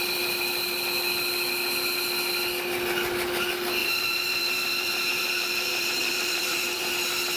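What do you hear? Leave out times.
Band saw running steadily, a low hum with a high whine, its blade cutting a circle in a rough chunk of wood as the piece is turned on a circle-cutting jig.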